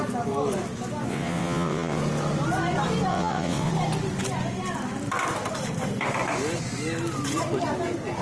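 Chatter of several people talking at once, not close to the microphone, with a couple of short sharp knocks about five and six seconds in.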